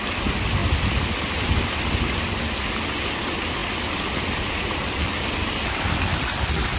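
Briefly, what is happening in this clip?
Fountain jets splashing steadily into a shallow pool, an even hiss of falling water.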